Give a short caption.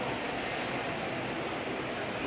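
Steady, even background noise of a large indoor hall, with no single sound standing out and no speech.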